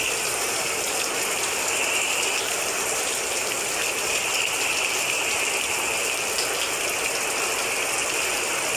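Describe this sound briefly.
Heavy rain falling on a swimming pool and lawn: a steady hiss of many drops.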